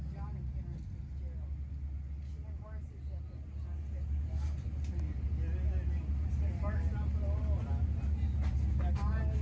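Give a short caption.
A steady low rumble with faint voices talking over it.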